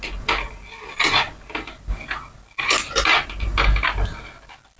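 Black PVC insulating tape being pulled off the roll and wrapped around a wire joint: a series of short, faint peeling and rustling sounds.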